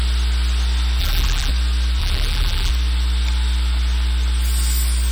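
Steady electrical mains hum with a faint hiss, unchanging throughout.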